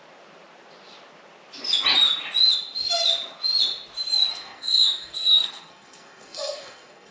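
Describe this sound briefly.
Golden retriever whining: two runs of short, high-pitched whines, about eight in each.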